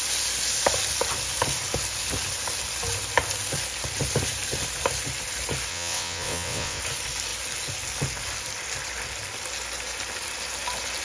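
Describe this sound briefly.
Garlic, onion, bell pepper and sesame seeds sizzling in avocado oil in a ceramic nonstick pan: a steady frying hiss with scattered sharp pops and clicks.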